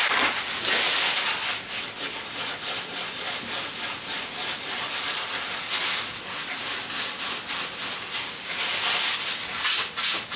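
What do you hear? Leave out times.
A paper tissue rubbing and wiping over small parts on a tabletop, cleaning them with a spray cleaner that is left to flash off.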